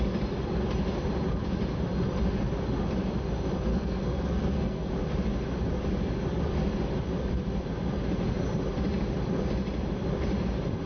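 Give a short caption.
A string of empty oil tank cars on a freight train rolling past, with steady wheel-on-rail noise.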